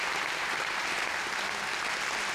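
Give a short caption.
A quiet hum.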